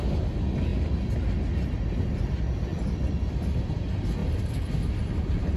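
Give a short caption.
Freight train of covered hopper cars rolling past close by.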